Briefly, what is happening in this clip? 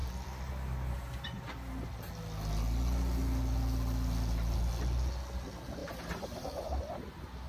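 Bobcat skid-steer loader's engine running under load, revving up in two longer louder stretches as the bucket scrapes dirt out of the ditch and the machine backs up, with a few scattered knocks.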